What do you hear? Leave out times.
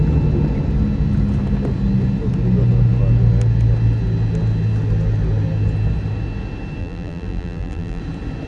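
Cabin noise of a McDonnell Douglas MD-80 rolling on the ground after landing: a steady low rumble with the drone of its rear-mounted Pratt & Whitney JT8D turbofans and a thin steady whine.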